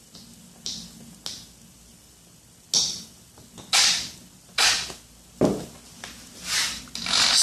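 About seven scattered sharp clicks and short rasps from handling an RC plane's battery connector and controls as it is powered up. No arming beep comes from the speed controller and no motor runs: the sign of a failed HobbyKing 60 A ESC.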